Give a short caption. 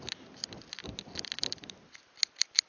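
Knife slicing half an onion on a wooden chopping board: crisp cuts.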